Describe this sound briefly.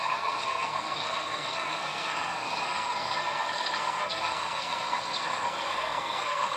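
Long HO-scale model freight train rolling on the layout: a steady, fine clatter of many small model-car wheels on the rails, continuous throughout.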